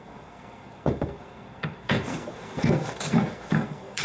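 A hollow-core bifold closet door and its pivot hardware being handled and fitted into place: one sharp knock about a second in, then a run of irregular wooden knocks and rattles.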